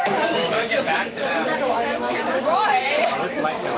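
Group chatter: several people talking over one another at once.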